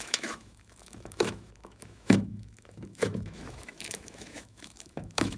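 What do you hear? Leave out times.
Large lump of green slime being kneaded and squeezed by hand.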